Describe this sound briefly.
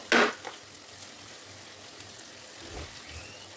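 Chopped onions frying in a pan with a low, steady sizzle, while a spatula knocks and scrapes shredded chicken out of a bowl into the pan, giving repeated sharp clicks and taps.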